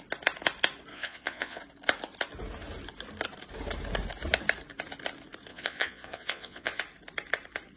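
A lovebird's beak nipping and tearing at the sealed top of a paper tea packet: rapid sharp snips and crinkles, thinning out toward the end.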